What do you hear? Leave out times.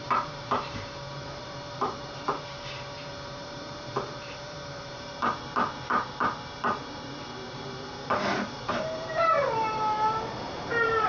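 A chef's knife mincing garlic on a wooden cutting board: sharp, irregular knocks of the blade on the board, with quick runs of strokes in between slower single chops.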